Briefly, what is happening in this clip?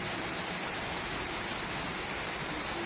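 Steady rush of flowing water, as from a stream or waterfall in a canyon.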